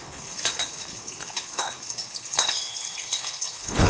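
Chopped onions sizzling in hot oil in a metal pot, stirred with a slotted metal spoon that clicks and scrapes against the pot now and then. A louder thump comes near the end.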